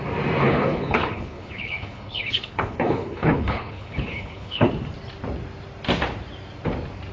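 Footsteps thudding on a corrugated metal roof: about seven irregular thumps as someone walks up the roof carrying a solar panel. Birds chirp in between, and there is a rush of noise in the first second.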